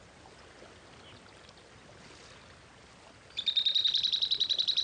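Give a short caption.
Guanaco alarm calls.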